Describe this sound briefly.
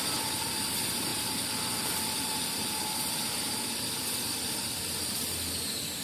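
Kitchen towel paper converting line running.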